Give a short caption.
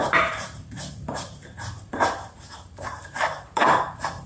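Stone pestle grinding dry cracker biscuits in a stone mortar (cobek).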